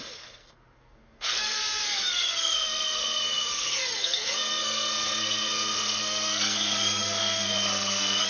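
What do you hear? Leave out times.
Milwaukee M18 dual-battery electric chainsaw fitted with an Oregon 72EXL full-chisel 3/8 chain, cutting hardwood.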